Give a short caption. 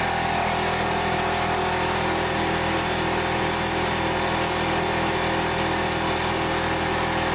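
The 800 W spindle of a CNC 3020 router runs at about 20,000 rpm with a 0.093-inch four-flute end mill, facing off a 1-inch round of 6061 aluminium held in the fourth-axis chuck.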